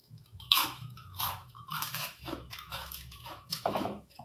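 Close-miked chewing of a crisp mouthful of food: a string of irregular crunches, about two a second.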